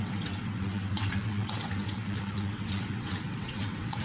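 Hand squishing and rubbing raw chicken fillets in a wet spice marinade on a plate: irregular soft squelches over a steady low hum.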